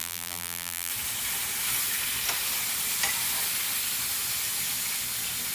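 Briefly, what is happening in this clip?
Bonito tuna fillet frying in hot olive oil in a skillet.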